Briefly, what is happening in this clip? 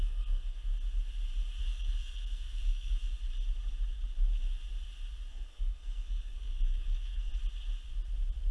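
Wind buffeting an action-camera microphone while sliding fast down a groomed ski slope: a gusty low rumble with a steady high hiss over it.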